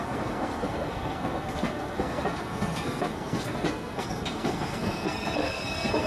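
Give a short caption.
New York City Subway 2 train pulling out along the platform: a steady rumble with steel wheels clacking over the rail joints.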